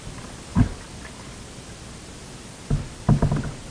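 Kayak paddle strokes on calm water, heard as a few short, soft sounds: one a little under a second in and a quick cluster near the end.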